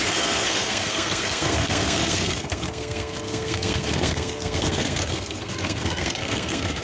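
Corn kernels and their liquid poured into a pot of water, splashing and sloshing as they land, heaviest about one and a half seconds in.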